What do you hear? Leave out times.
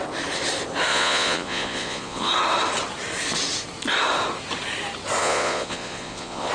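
A hiker's heavy breathing close to the microphone.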